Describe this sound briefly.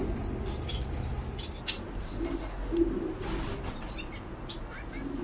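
Birdsong: low cooing calls repeated several times.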